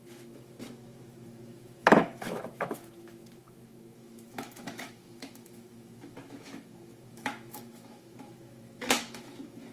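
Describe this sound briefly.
Thin plastic soda bottle being cut around with a craft knife and handled: scattered crackles, clicks and knocks from the plastic, with a few louder cracks.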